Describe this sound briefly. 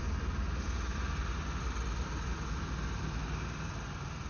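Heavy-haul diesel truck towing a multi-axle low trailer passes at walking pace, its engine running with a steady low drone.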